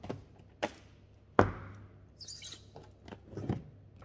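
Cardboard headphone retail box being handled and set down on a wooden OSB tabletop: a run of irregular knocks and taps, the loudest a little under one and a half seconds in, with a short rustle of handling around two and a half seconds in.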